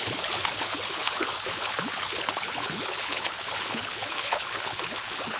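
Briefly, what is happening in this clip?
Water splashing and churning in a shallow concrete basin as a toddler kicks her bare feet in it, with many small bubbly plops throughout.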